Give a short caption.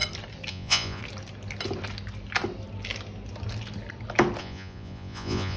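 Thick slime being stirred and squished, giving irregular wet clicks and pops, about a dozen in all, over a faint low hum.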